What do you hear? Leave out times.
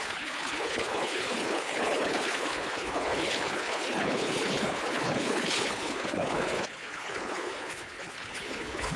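Fast, shallow river flowing, with splashing from someone wading across it.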